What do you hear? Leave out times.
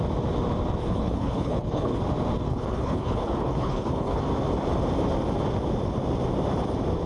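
Motorcycle riding at highway speed, heard through a helmet-mounted camera: steady, heavy wind rush on the microphone with the bike's engine hum underneath.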